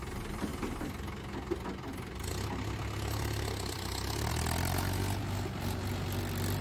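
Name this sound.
tractor engine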